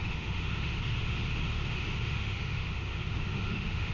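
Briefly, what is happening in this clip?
Engine of a side-by-side ATV running steadily as it drives along a dirt road, with a constant low rumble.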